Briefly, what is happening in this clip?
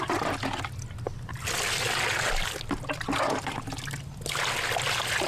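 Hands washing and rubbing raw squid in a plastic basin of foamy water: irregular sloshing and splashing that comes and goes.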